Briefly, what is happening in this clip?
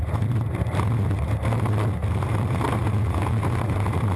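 Longboard wheels rolling fast over rough asphalt, a loud steady low rumble carried through the deck to a camera mounted on the board, with many short clicks and ticks from grit and cracks in the road.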